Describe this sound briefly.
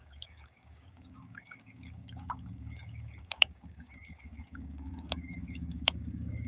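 Water trickling and dripping over a miniature concrete waterfall, many small drips and splashes over a soft steady trickle.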